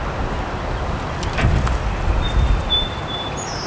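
Outdoor street ambience: a low rumble of wind on the microphone, swelling in the middle, with a small bird giving a thin, steady high whistle in the second half and a short higher chirp near the end.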